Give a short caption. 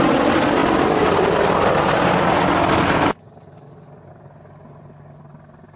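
An Apache attack helicopter passing loud, its rotor and engine noise sliding in pitch.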